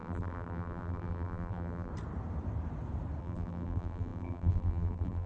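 Outdoor city ambience: a steady, uneven low rumble of wind and distant traffic.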